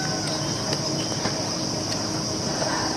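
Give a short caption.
Steady, high-pitched drone of an insect chorus, with a few faint ticks.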